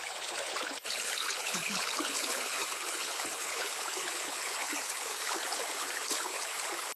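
River water flowing steadily, a continuous even rush of running water, with two momentary breaks.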